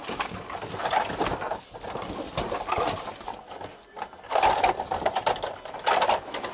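Gutter fittings knocking and scraping together as they are rummaged through by hand, an irregular clatter with louder scraping bursts about four and a half seconds in and near the end.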